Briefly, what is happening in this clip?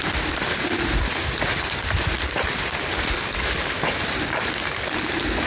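Light rain falling outdoors: a steady soft hiss with scattered drop ticks, while gusts of wind buffet the microphone now and then.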